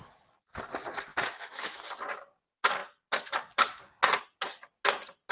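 Knife blade slicing a sheet of paper held in the hand: rustling as the sheet is handled, then from about halfway a run of short, sharp cutting strokes, two or three a second. It is a paper test of an edge just sharpened on a Smith's mini pull-through sharpener, and the knife is only getting a little sharper.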